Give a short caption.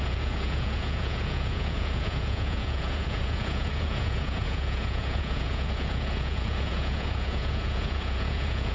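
Helicopter in level flight heard from inside the cabin: the rotor and engine make a steady, deep drone that does not change.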